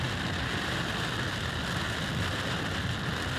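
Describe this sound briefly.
Torrential rain and road spray drumming on a moving car's roof and windshield, heard from inside the cabin as a loud, steady hiss over the low rumble of the car on the flooded road.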